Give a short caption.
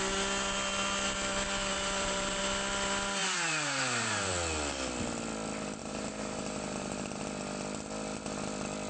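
Kioritz 2650G two-stroke brush cutter engine running under demonstration.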